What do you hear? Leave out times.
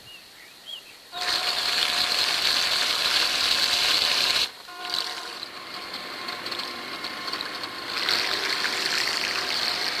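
The twin electric motors of an RC speedboat whining at speed, with the whine dropping off and coming back abruptly several times as the throttle changes.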